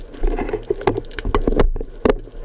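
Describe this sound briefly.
Underwater sound.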